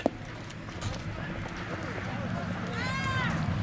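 A softball bunted off a metal bat: a sharp double click with a brief ring just after the start. Spectators call out throughout, with one high yell that rises and falls about three seconds in.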